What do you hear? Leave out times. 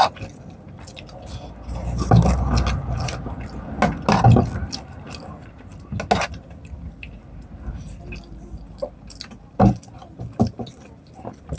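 Close-up eating sounds of macaroni pasta: chewing with wet mouth noises, and a spoon clinking and scraping on a plate, in irregular short bursts.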